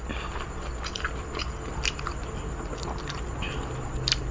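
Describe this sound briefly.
Close-up mouth sounds of a person eating.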